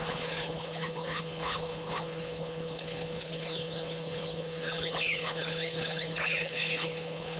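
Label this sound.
bird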